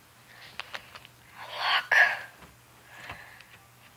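Slime being stretched between fingers, with a few faint sticky clicks about a second in. A short breathy burst follows about two seconds in and is the loudest sound.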